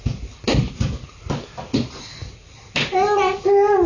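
A crawling baby's hands slapping a wooden laminate floor in a run of irregular taps, followed near the end by a small child's short vocal sound.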